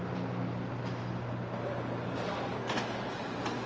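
Honey extracting line running: a steady machinery hum, with a few short clacks, the loudest a pair about three seconds in.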